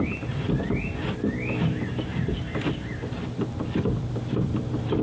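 Light clicks and taps of a screwdriver and nut-and-screw hardware as a canoe's wooden thwart is unbolted, a few sharper knocks near the end. A bird sings short rising whistled notes behind it.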